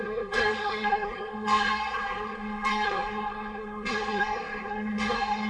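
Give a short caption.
A single bronze church bell, bell 4 of a six-bell peal, swinging and rung alone.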